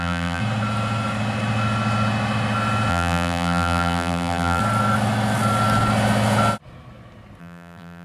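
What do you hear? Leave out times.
Backup alarm on heavy equipment beeping steadily over a running engine.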